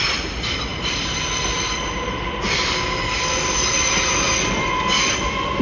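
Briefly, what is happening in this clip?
Railway wheels squealing against the rails as a train rolls over curved track.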